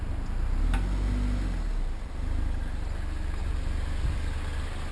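Cars passing close alongside a moving bicycle: engine and tyre noise over a steady low rumble. There is a single sharp click about a second in.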